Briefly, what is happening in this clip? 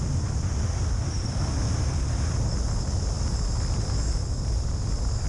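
Steady, loud rush of air buffeting the camera's microphone during a wingsuit flight at full flying speed.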